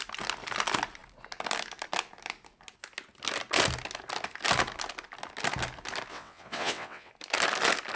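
Clear plastic vacuum bag crinkling and rustling in irregular crackles as it is cut open with a knife and pulled off a spool of PLA filament.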